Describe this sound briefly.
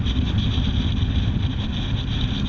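Road noise from a vehicle driving along a winding road.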